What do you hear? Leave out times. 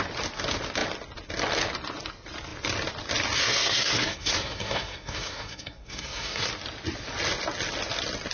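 Large clear plastic vacuum storage bag crinkling and rustling as it is handled, opened out and folded flat, in irregular bursts with brief pauses.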